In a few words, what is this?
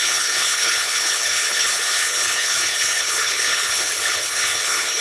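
power tool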